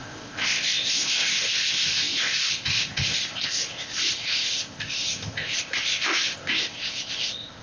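Fingers rubbing ghee over a wilted banana leaf: faint, soft swishing strokes in quick succession, starting about half a second in, easing off near the end and then a few shorter strokes.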